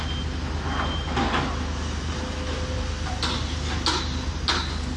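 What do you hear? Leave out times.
Heavy construction machinery running with a steady low engine drone, with repeated sharp metallic clanks and knocks throughout.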